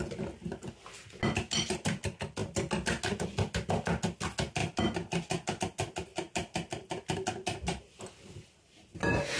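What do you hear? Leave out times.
Stainless steel wire whisk beating thick batter in a glass bowl: rapid clicking and tapping of the wires against the glass.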